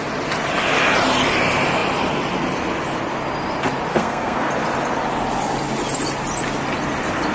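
City street traffic: cars driving past at close range over a steady road hum, with one passing vehicle swelling loudest about a second in.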